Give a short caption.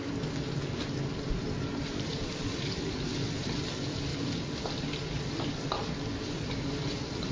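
Crushed garlic and scallions sizzling steadily in tocino frying oil in a stainless steel wok, with a few light taps of a wooden spatula.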